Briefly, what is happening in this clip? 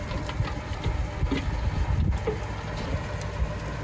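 Heavy construction machine's diesel engine running steadily, with scattered low thumps and clanks.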